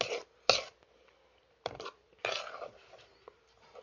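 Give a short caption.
Close-up eating sounds from grape Fruche, a soft jelly-like milk dessert: wet, irregular mouth and chewing noises as spoonfuls are eaten.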